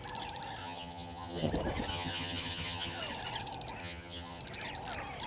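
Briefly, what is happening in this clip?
Outdoor bushveld ambience: many wild birds chirping and calling. Their calls lie over a steady high-pitched, pulsing insect drone.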